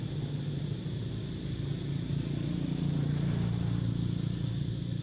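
A motor engine's low, steady drone that swells about two and a half seconds in and then eases off.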